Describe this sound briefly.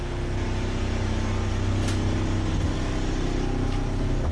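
Kubota lowboy generator running steadily, a low engine hum. A few sharp clicks cut through it.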